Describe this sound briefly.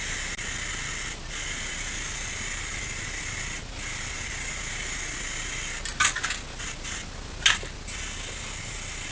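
Aerosol spray-paint can (Rust-Oleum royal blue) with a clip-on trigger handle, hissing steadily as paint is sprayed, broken by brief pauses between passes.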